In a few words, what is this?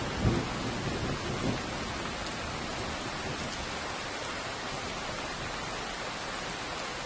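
thunderstorm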